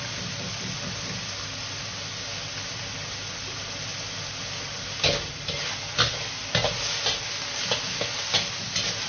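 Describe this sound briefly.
Minced pork sizzling in oil in a wok while it is stir-fried to break it up and brown it.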